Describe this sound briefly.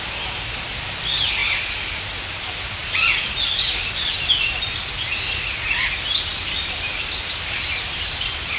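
Marsh ambience: many short bird chirps and calls scattered throughout, over a faint steady background hiss.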